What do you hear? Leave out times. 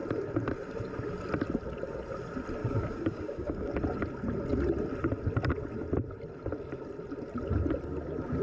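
Muffled underwater noise of swimmers kicking with fins and splashing at the surface of a pool, heard from below the water, with scattered sharp clicks.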